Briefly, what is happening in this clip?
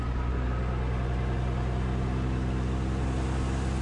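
Kenworth T800's Caterpillar C15 diesel engine running steadily under load at cruising speed, heard from the cab.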